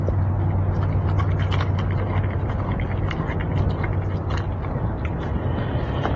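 A Doberman chewing a raw, skinned squirrel: a string of irregular, crisp clicks and crunches from teeth on meat and bone, over a faint steady low hum.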